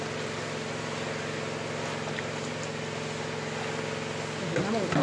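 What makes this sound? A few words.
spoon and bowl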